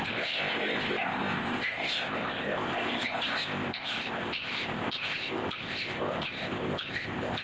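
Flat metal scraper scraping around a large iron kadhai coated with thickened milk, in repeated strokes about every two-thirds of a second, over a steady hiss from the hot pan.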